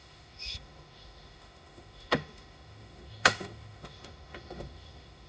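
Plastic trim clips snapping loose as the left side skirt panel of a Honda PCX 150 scooter is pulled off: two sharp snaps about a second apart, the second the loudest, then a few lighter clicks.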